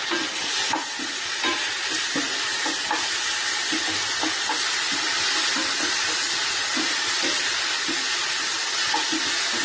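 Sliced onion, tomato and capsicum sizzling in oil in a non-stick pan while a spatula stirs and tosses them, with irregular light knocks of the spatula against the pan, the loudest about a second in.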